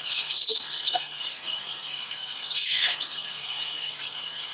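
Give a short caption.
Pencil and steel ruler working on a large sheet of drawing paper.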